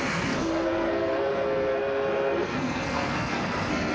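A train running with a steady rushing noise. About half a second in, it sounds a steady chord of three notes, held for about two seconds.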